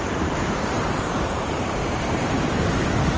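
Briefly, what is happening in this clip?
Sea surf washing and breaking against jetty rocks, a steady rushing noise, mixed with wind on the microphone.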